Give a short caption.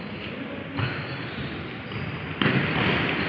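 Futsal ball being kicked and bouncing on a wooden indoor court, with players' footsteps, all echoing through a large sports hall.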